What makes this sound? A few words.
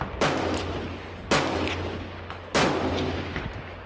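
gunshot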